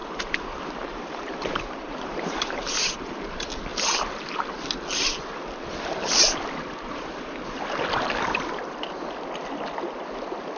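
Steady rush of flowing river water over riffles, with four short hissing swishes about a second apart near the middle.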